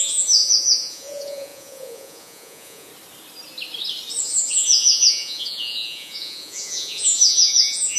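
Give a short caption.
Birds singing.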